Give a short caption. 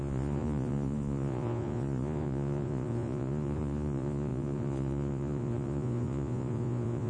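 ATR 72 turboprop engines and propellers at takeoff power, heard from inside the passenger cabin. They make a loud, steady drone with a strong low hum, through the takeoff roll and climb-out.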